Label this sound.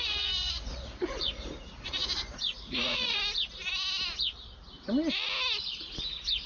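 sheep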